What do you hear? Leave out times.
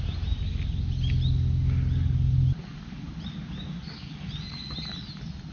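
Small birds chirping in the background over outdoor ambience.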